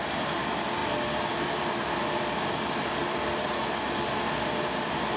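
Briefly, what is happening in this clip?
Two-colour stack-type flexo printing press running steadily, its rollers and drive turning as the printed web feeds through, a constant mechanical noise with a faint steady hum.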